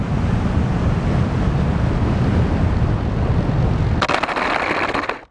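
Wind rushing over the onboard camera of an FPV RC plane flying low over the runway. About four seconds in, a harsher scraping rush as the plane touches down and skids on the asphalt, which stops suddenly about a second later.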